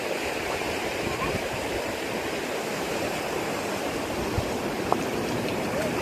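Steady rush of sea surf on a rocky shore, with a few small splashes and taps as hands move through a shallow rock pool.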